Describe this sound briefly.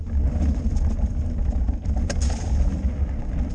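Mountain bike rolling fast down a dirt singletrack, with heavy wind buffeting the camera's microphone as a constant low rumble. The bike rattles and knocks over the rough trail surface throughout.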